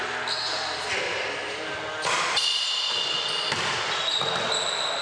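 Basketball dribbled on a hardwood gym floor, each bounce a sharp knock that echoes through the hall. From about halfway in, sneakers squeak on the floor, and players' voices mix in.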